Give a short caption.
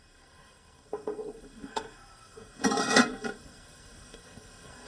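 Chrome metal cross rail tube and its clip being handled and fitted together on a tabletop.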